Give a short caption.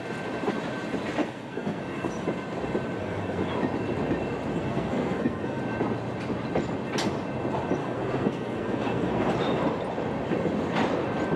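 Freight train of tank cars rolling past at close range: steady wheel and rail noise with the clickety-clack of wheels over the track and occasional sharp clanks.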